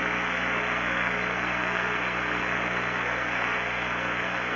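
Steady hiss and hum of the Apollo 16 air-to-ground radio loop with no one transmitting.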